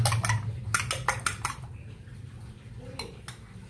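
Two eggs being beaten in a glass bowl, the utensil clicking rapidly against the glass at about five strokes a second, stopping about two seconds in; a couple of faint clinks follow.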